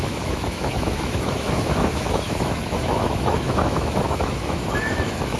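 Sea waves breaking and washing up the sand at the water's edge, with wind buffeting the microphone.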